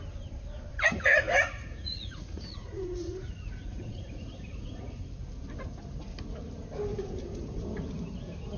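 A flock of free-range chickens clucking, with a loud burst of three calls about a second in and scattered softer calls after.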